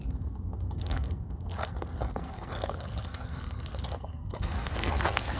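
FTX Ravine RC rock crawler clambering over rock and loose stones: tyres and chassis crunching and scraping, with scattered sharp clicks and knocks that grow busier over the last few seconds, over a steady low rumble.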